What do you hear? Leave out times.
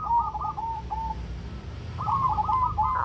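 Zebra dove (perkutut) giving its rattling 'kerot' call, the ngerot of a male in breeding condition: runs of quick staccato notes repeated in bouts with short pauses, several of them louder.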